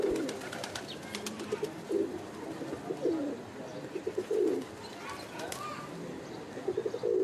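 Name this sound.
pigeon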